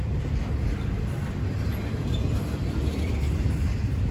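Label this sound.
freight train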